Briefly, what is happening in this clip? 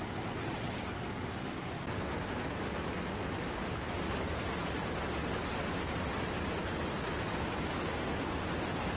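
Fast-flowing stream rushing over boulders below a waterfall: a steady, even wash of water noise.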